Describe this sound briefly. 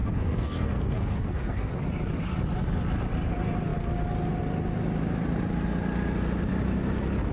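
Go-kart engine running under throttle, its pitch slowly rising and falling as the kart speeds up and slows through the corners, over a constant rush of wind on the microphone.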